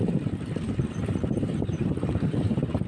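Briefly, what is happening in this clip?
Wind buffeting the microphone of a phone on a BMX bike being ridden along a road: a steady, fluttering low rumble.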